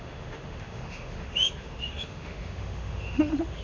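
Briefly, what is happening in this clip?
Ducks quacking now and then, with a few short high calls among them, over a steady low outdoor rumble.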